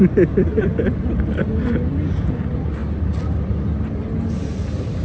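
Steady low rumble of an idling livestock truck's engine. A soft hiss starts near the end.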